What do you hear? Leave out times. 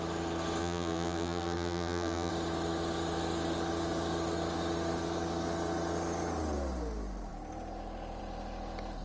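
John Deere 1025R compact tractor's three-cylinder diesel running steadily at high speed while driving a PTO-powered lawn sweeper.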